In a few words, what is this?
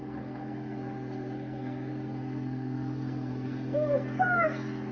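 jeep engine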